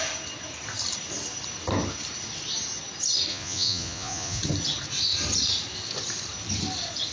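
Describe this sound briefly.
Hands squeezing and swishing soaked soya chunks in a plastic bowl of water.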